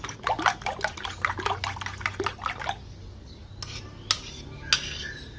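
Metal spoon beating raw eggs in a ceramic bowl: rapid clinking of the spoon against the bowl for about three seconds, then a few single taps as the spoon is lifted and stirred more slowly.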